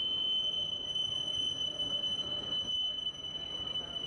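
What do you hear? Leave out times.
A Munich tram's wheels squealing on a curve in the track as it rolls past.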